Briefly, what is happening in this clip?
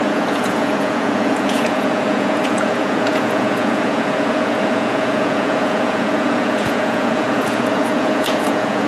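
A steady hum holding a constant tone runs throughout.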